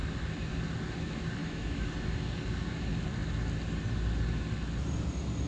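Steady low drone of a distant engine under an even hiss of outdoor background noise.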